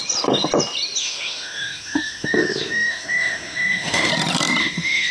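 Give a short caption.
Bamboo being worked by hand for umbrella ribs.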